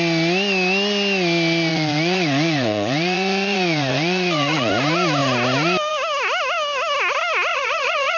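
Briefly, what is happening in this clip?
Two-stroke chainsaw with a Stihl Rapid Duro 3 carbide-tipped chain running and cutting through alder stumps close to the ground. In the later part its engine pitch wavers up and down under load.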